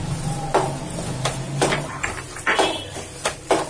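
A cooking spoon stirring thick grated-carrot halwa in a kadhai, knocking and scraping against the pan about twice a second at an uneven pace, over a low steady hum.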